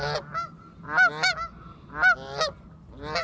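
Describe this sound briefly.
Canada geese honking.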